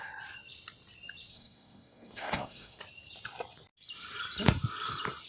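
Forest ambience: a steady high-pitched insect drone with a few faint bird chirps and light clicks, broken briefly about three and a half seconds in.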